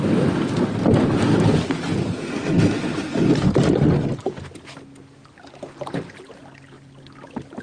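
Plastic kayak hull scraping over gravel and dry grass as it is slid down the bank into the river, a rough scraping that stops about four seconds in; then only light scattered knocks and ticks as it floats.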